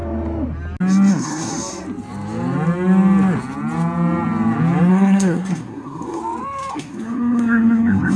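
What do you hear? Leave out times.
A herd of black beef cattle, cows and calves, mooing in a corral: many overlapping calls, one after another, with no break.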